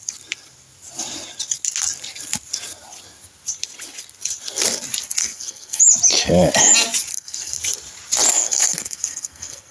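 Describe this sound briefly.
Tape that holds brake cables to a bicycle drop handlebar being peeled and pulled away, in short, intermittent bursts of tearing and crinkling with small handling clicks.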